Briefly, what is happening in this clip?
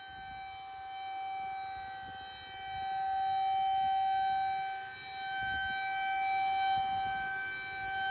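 Federal Signal 2001-SRNB rotating electromechanical warning siren sounding its steady alert tone. It holds one pitch throughout, swelling and fading in loudness as the single horn turns.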